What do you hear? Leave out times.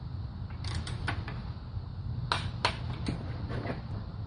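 Ratchet and click-type torque wrench clicking in several short bursts as the head bolts of a Toyota 1ZZ-FE engine are run down on a first pass to 20 ft-lb.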